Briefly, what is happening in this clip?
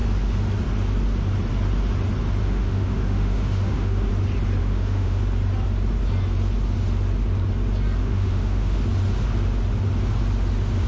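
Sightseeing ship's engines running with a steady low drone under wind on the microphone and the rush of the churning wake.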